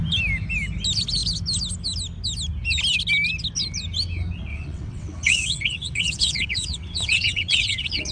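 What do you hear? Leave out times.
Orange-headed thrush singing: rapid, varied warbling and chirping phrases broken by short pauses, over a steady low hum.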